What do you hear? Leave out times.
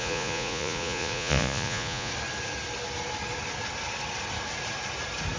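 A 1954 Chrysler's FirePower Hemi V8 idling steadily, with a steady whine over the engine note.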